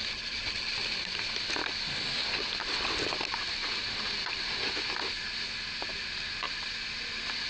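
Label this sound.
clicks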